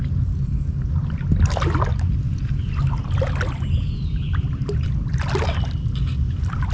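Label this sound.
wading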